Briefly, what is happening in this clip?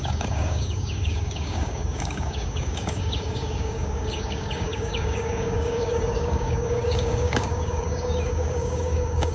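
A horse's hooves on an asphalt road: a few scattered knocks while it stands.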